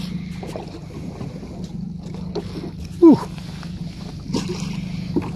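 Yamaha outboard motor running steadily, a low even hum under faint wind and water noise.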